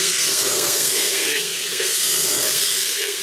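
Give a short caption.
Airbrush spraying gray base-coat paint.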